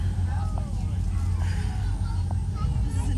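Passenger ferry's engines running with a steady low drone, heard inside the cabin during a rough sea crossing.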